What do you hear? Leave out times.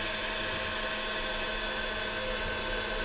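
Steady mechanical hum and hiss with several constant whining tones over a low rumble.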